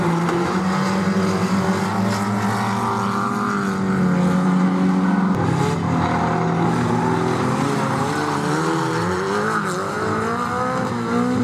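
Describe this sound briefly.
Several bomber-class banger cars' engines revving hard around the oval, their pitch rising and falling as they accelerate, lift off and pass one another, with several engines heard at once.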